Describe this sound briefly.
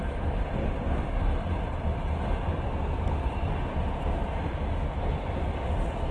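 Passenger train running at speed, heard from aboard the carriage: a steady rumble of wheels on rails, with a few faint clicks now and then.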